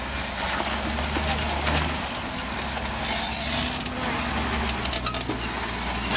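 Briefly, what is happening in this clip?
Jeep crawling over boulders at low engine revs: a steady low engine hum under repeated crunching, cracking and scraping as the tyres and underside grind over rock and gravel.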